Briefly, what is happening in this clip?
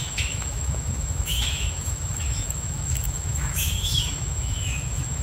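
Forest ambience: a steady high insect whine with scattered short high chirps all through, over a low rumble.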